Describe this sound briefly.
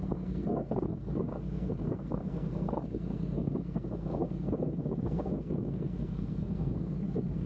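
2015 Yamaha R1's crossplane inline-four engine idling steadily.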